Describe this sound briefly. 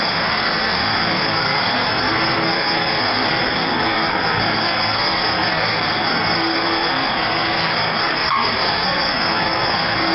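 Crickets chirping steadily and faintly in a continuous high trill over a low hiss.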